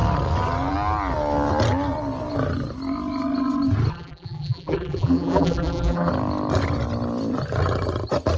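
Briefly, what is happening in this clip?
Lions growling while attacking an African buffalo, mixed with the buffalo's long, bending bellowing calls. The calls come in several long bouts with short pauses between them.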